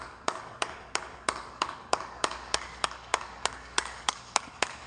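A single person clapping slowly and steadily, about three claps a second.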